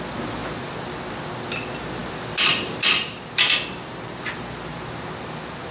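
A steel horseshoe being worked on an anvil while it is shaped to fit the horse's foot: three sharp metallic clangs with a ringing tail, about half a second apart, starting a little past halfway. A lighter ringing tap comes before them and a faint tap after.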